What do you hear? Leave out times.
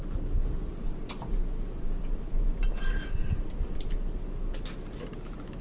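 Spoons scraping and tapping against plastic soup bowls while eating: a handful of short, scattered clinks and scrapes over a low steady room hum.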